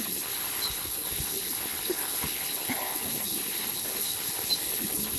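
Steady high-pitched insect chorus in the bush, with a couple of faint clicks about two and a half and three seconds in.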